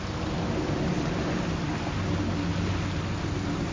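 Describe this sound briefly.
Small waves washing against the shore in soft, repeated swells, over a steady low drone of ship engines.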